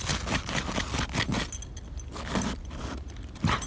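A dog digging in packed snow with its front paws: quick, irregular scrapes and crunches, busiest in the first two seconds, with a sharper click near the end.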